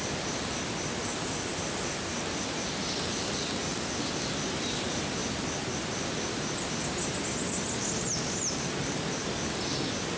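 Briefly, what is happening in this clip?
Outdoor garden ambience: an insect chirping high in a steady, even pulse over a constant low rushing background, with a few short high chirps now and then.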